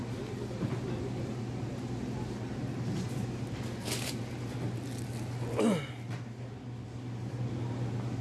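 Steady low hum of a supermarket's background, with a faint click about four seconds in and a short falling voice-like sound just before six seconds.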